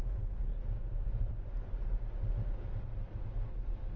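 Loud, uneven low rumbling noise buffeting the microphone, with no distinct sounds standing out.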